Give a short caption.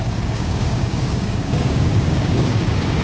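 Motorcycle engines running loud as bikes ride past one after another, the engine pitch rising and falling as they pass and rev.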